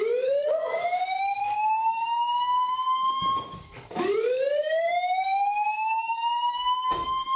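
Building fire alarm sounding a slow-whoop evacuation tone: a loud tone that sweeps steadily upward for about three and a half seconds, breaks off, and starts the same rising sweep again, twice in all. It is the signal to evacuate the building.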